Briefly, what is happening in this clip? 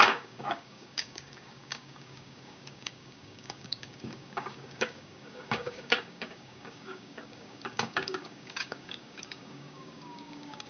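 Scattered, irregular plastic clicks and taps as a small hard-plastic transforming toy figure is handled and its parts are adjusted on a tabletop.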